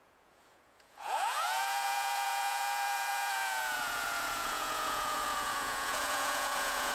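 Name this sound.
chainsaw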